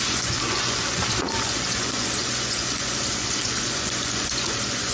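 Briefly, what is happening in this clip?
Diced onion and green chile frying in oil in a skillet: a steady soft sizzle.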